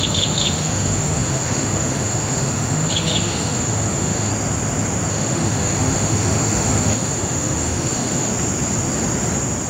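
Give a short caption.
Evening insect chorus, a steady high shrill drone.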